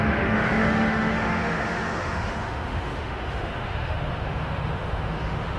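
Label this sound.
jet engine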